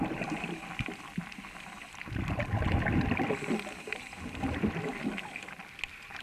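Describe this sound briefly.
Underwater sound of air bubbles and moving water: irregular gurgling surges of bubbling.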